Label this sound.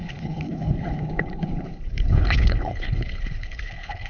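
ocean waves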